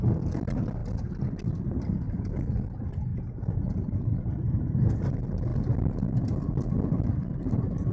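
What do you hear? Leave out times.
Car driving along an unpaved dirt road, heard from inside the cabin: a steady low rumble of tyres and engine, with light clicks and rattles throughout.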